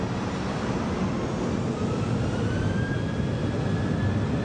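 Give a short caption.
Boeing 737-700's CFM56-7B turbofan engines running as the airliner rolls slowly on the runway, a steady jet noise.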